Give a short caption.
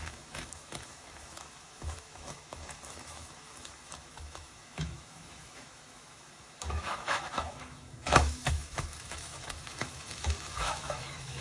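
Ghee sizzling and crackling under an aloo paratha frying in a nonstick pan, with a spoon spreading the ghee.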